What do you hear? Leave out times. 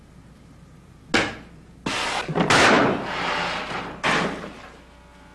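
A sharp, loud bang like a slam.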